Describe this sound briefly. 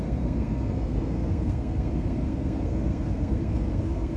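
Airbus A320 cabin noise on approach, heard from a window seat over the wing: a steady, loud rush of jet engine and airflow noise, heavy in the low end, with a faint steady whine above it.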